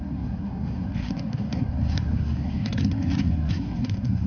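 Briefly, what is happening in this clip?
A motor vehicle's engine rumbling, heard from inside a parked car, growing steadily louder, with a few light clicks over it.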